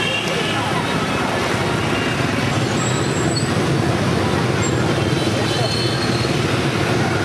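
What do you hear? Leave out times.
Busy street traffic: motorbike and car engines running steadily with horns tooting several times, and voices in the street.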